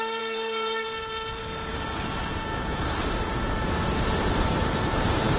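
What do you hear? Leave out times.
Brushless electric motor (Turnigy D3536) spinning an 8x6 propeller on a Lanyu Raptor flying wing, heard from on board.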